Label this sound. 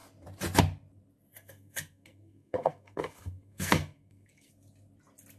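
potato cutter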